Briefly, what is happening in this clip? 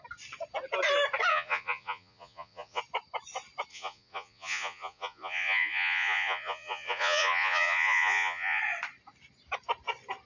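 Several gamecocks crowing one after another, about six crows in all, with clucking between them.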